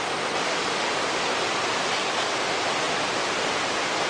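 Small waterfall pouring over rocks into a mountain stream: a steady, even rush of falling water.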